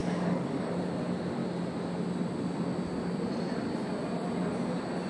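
Steady rushing background noise with a constant low hum, the ambient din of an indoor show-jumping arena.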